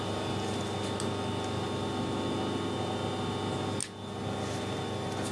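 Steady machine hum of a workshop lathe area, with a few light metallic clicks as a measuring tool is put to the knurled hardened-steel stud to check its size, and one sharper click about three and a half seconds in.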